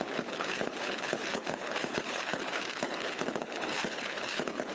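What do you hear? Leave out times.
Aerial fireworks bursting in a dense, continuous barrage of rapid bangs and crackling, with no pause.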